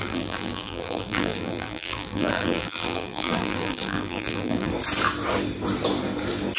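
Close-up wet mouth sounds of eating fish and pounded yam by hand: scattered short smacks and chewing clicks, with the loudest smacks near the end.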